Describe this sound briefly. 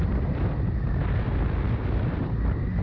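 Steady wind rush and rumble on the camera microphone of a Suzuki Gixxer SF motorcycle riding at speed on a highway.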